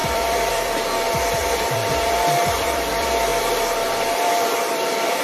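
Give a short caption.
Handheld hair dryer with a comb attachment running steadily.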